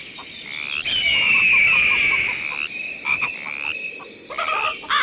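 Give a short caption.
Crickets chirping steadily, with chickens crowing and clucking over them.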